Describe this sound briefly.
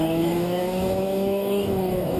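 Rotax Max 125cc single-cylinder two-stroke kart engine at racing speed, its pitch climbing as it revs out along the straights and dropping each time the driver lifts and brakes for a corner, over and over through a lap.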